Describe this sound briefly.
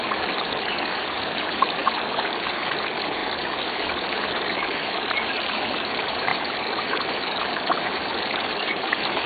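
Shallow creek water trickling steadily, with small pops and bubbling where natural gas from a seep rises up through the water and mud.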